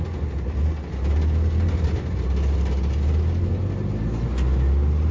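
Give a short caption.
Motor vehicle engine running with a loud, steady low hum.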